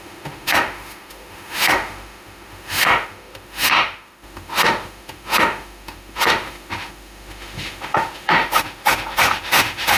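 Chef's knife cutting through a celeriac (celery root) on a cutting board: single slow cuts about once a second, each ending in a knock on the board, then quicker, closer chops near the end as the slices are diced into small cubes.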